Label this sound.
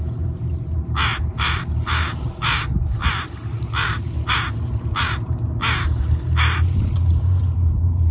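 crow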